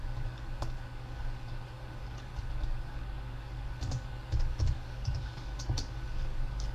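Irregular computer keyboard keystrokes and clicks, a few scattered taps, over a low steady hum.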